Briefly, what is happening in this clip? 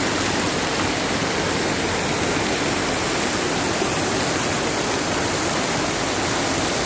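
Steady rush of fast-flowing floodwater running down a street.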